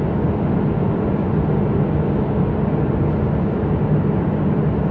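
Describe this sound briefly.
Steady road and engine noise of a car driving at highway speed, heard from inside the cabin.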